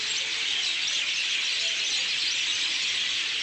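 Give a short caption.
Evening chorus of a large flock of birds in the trees, many calling at once: a dense, continuous high-pitched chatter of overlapping chirps at a steady level.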